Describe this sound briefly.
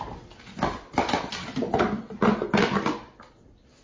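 A dog indoors.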